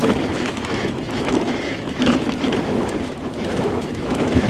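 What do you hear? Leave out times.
Mountain bike descending fast on a dusty dirt trail: a continuous rush of tyre noise, with the bike rattling and knocking irregularly over bumps and roots.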